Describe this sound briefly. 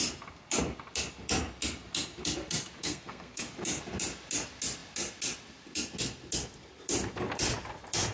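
Circuit breakers in an Eaton household breaker panel being snapped off one after another.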